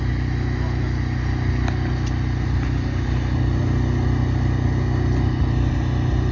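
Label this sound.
engine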